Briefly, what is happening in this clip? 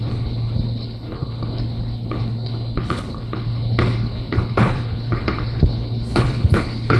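Scattered small clicks and snaps of a plastic laptop screen bezel being pried loose with a thin tool.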